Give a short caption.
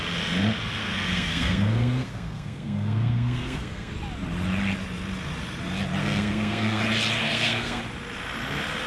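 Modified off-road 4x4's engine revving hard under load as it works over dirt mounds, its pitch repeatedly dropping and climbing again, over a hiss of tyres and spraying dirt.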